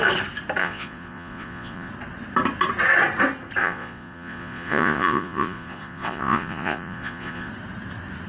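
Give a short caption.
Irregular clinks, knocks and handling noises of tools and pipe fittings being worked by hand while a peripheral water pump is fitted, over a steady background hiss.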